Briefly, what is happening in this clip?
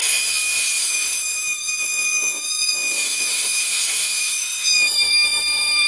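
Corded rotary multi-tool running with a high, steady whine as it grinds paint off the steel chassis down to bare metal.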